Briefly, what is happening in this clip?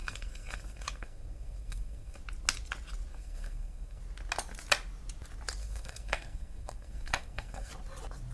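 Paper sticker sheets being handled and peeled: rustling, crinkling and tearing sounds with many small sharp clicks and taps throughout.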